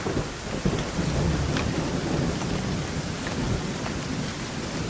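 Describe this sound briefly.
Thunderstorm: steady hard rain with rolling thunder.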